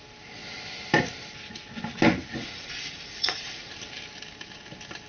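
Three short knocks, the middle one the loudest, over a faint steady hiss.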